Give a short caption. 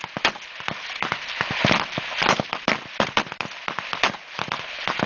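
Many rifles firing along a firing line in a rapid-fire string.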